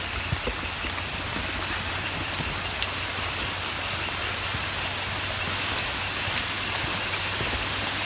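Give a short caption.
Footsteps and brushing through undergrowth on a rainforest trail.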